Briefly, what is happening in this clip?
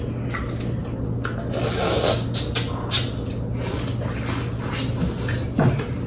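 Seafood-boil eating noises: scattered clicks and crackles of crab and shrimp shells being cracked and peeled, with wet chewing and smacking.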